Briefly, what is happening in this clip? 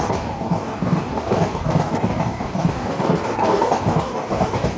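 Janshatabdi Express passenger coach running at high speed: a steady, loud rumble of steel wheels on rail with a continuous clickety-clack of wheels over the rail joints.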